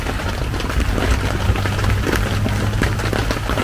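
Rain pattering on a tent: irregular sharp taps of drops, a few a second, over a steady low hum.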